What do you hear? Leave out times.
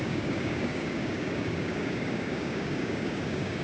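Mountain stream rushing over rocks in white-water rapids, a steady, even sound of flowing water.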